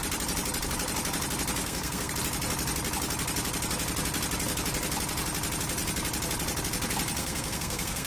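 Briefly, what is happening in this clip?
Motor boat's engine running steadily and loudly, a fast even chugging under a rushing haze of noise.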